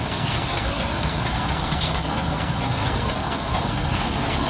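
Diesel engine idling steadily.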